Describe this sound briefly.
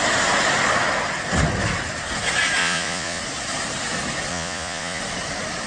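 A loaded river barge capsizing and dumping its gravel cargo into the water. A rush of water and sliding gravel builds.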